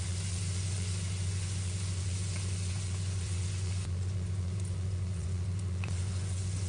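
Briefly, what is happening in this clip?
Chopped onions sizzling in hot oil in a pot as they are stirred with a wooden spoon.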